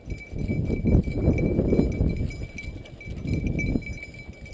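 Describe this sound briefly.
Wind buffeting the camera microphone in uneven gusts, mixed with rustling through dry weeds and brush.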